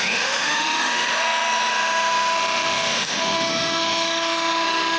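Electric blower switched on to feed air to a charcoal furnace: its motor spins up with a quick rising whine, then runs steadily, a steady hum over a rush of air.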